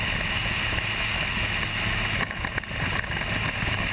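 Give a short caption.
Spec Racer Ford's engine running at track speed during an onboard lap.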